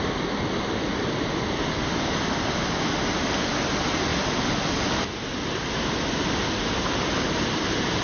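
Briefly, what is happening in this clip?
Water pouring over a dam spillway: a steady, loud rushing.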